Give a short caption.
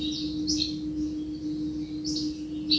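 Birds chirping and twittering in quick repeated runs, over the steady low hum of a ringing singing bowl that slowly fades.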